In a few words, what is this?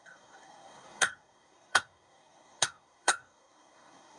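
hammer on anvil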